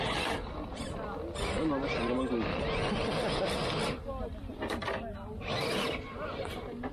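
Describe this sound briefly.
Radio-controlled scale crawler's electric motor and gears whirring as it crawls slowly up a wooden slatted ramp, its tyres clicking and bumping over the boards.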